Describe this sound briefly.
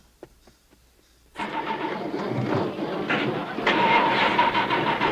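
Film soundtrack.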